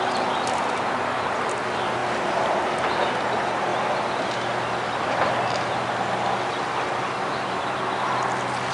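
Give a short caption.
Steady wash of water and wind noise.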